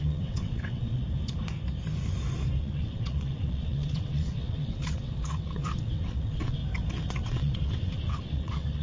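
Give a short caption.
Grilled crab shells being cracked and pulled apart by hand and chewed, making many small scattered clicks and cracks, over a steady low rumble.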